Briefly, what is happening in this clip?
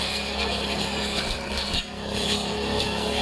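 Wesco backpack brush cutter running steadily at working speed as its Fit Pro blade cuts through weeds and grass.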